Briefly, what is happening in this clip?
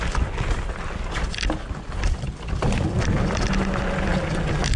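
Mountain bike ridden fast over a rough dirt trail: tyre noise with constant rattling, clicks and knocks from the bike over bumps.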